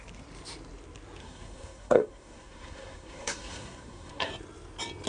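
Metal cookware clanking: one loud ringing clank about two seconds in, then a steel ladle clinking and knocking in a large metal pot of simmering dal as it is stirred.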